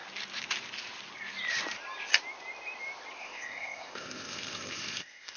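Garden ambience: a steady hiss with short bird chirps and a few sharp clicks. About four seconds in it cuts to a second of steady hum and hiss, then a few faint clicks near the end.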